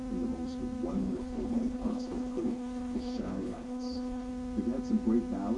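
A faint, steady buzzing hum on one low pitch, with faint indistinct voices underneath.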